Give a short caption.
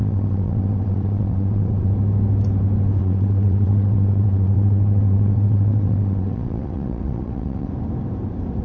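Chevrolet Avalanche pickup's V8 engine and road noise heard from inside the cab while cruising.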